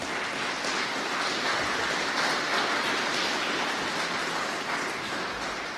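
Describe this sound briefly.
An audience applauding.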